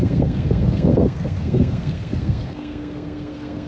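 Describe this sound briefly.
Outdoor ambience.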